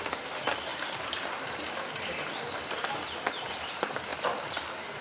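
Outdoor ambience: a steady hiss with scattered sharp clicks and a few short, high bird chirps.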